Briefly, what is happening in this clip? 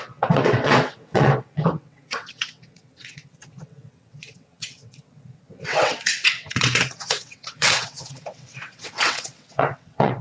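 Hands opening an Upper Deck The Cup metal box tin and handling the card pack inside: bursts of clicks, clacks and rustling.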